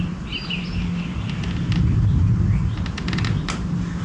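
Hands working motorcycle ignition wiring, with low rustling and handling noise. About three seconds in comes a quick run of small clicks and then one sharper click as a wire connection is pushed together. Birds chirp faintly in the first second over a steady low hum.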